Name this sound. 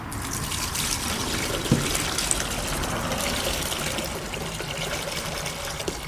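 pouring liquid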